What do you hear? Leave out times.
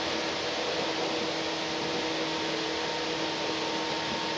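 Steady running noise inside a Tokyu 8500 series commuter train car at speed: a constant rush of wheels and air with a few steady humming tones riding over it.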